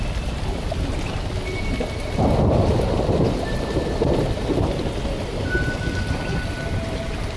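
Steady rain with a roll of thunder that breaks about two seconds in and rumbles on in a few smaller swells.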